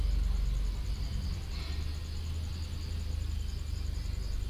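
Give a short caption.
Insects chirping in runs of rapid, evenly spaced high pulses, over a steady low rumble.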